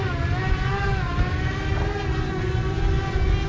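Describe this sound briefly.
Small quadcopter drone (DJI Mini) hovering as it is brought in to land, its propellers whining with a pitch that wavers. A low rumble underneath.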